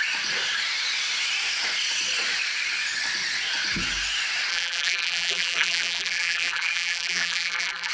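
Several electric radio-controlled 4WD short-course trucks racing on a dirt track: a dense, high-pitched motor whine that wavers up and down with the throttle. A low thump sounds about three and a half seconds in.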